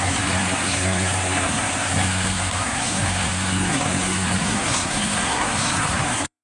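Coconut-milk sauce with mussels simmering in a pan, a steady fizzing bubble with faint pops, over a low steady hum; it cuts off abruptly shortly before the end.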